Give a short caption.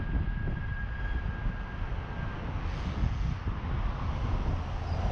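Wind buffeting the microphone of an action camera on a moving bicycle, a low rushing rumble mixed with road and traffic noise.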